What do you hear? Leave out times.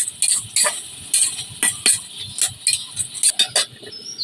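Metal spatula scraping and clinking against a karai (wok) as taro leaves are stirred, in quick, irregular strokes.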